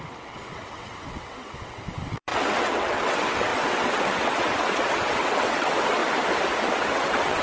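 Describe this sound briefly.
Shallow river water flowing with a steady rush.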